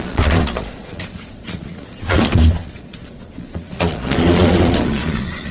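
Two heavy thumps, then bifold closet doors rolling along their track and clicking shut.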